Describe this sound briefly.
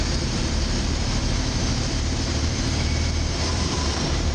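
Interior ride noise of a Volvo B7TL double-decker bus under way: the six-cylinder diesel engine drones low, its pitch stepping up and down several times as the bus changes gear and speed, over steady road noise.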